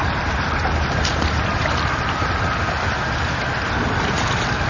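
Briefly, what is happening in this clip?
Hands working in a shallow muddy stream, with a few small splashes and knocks.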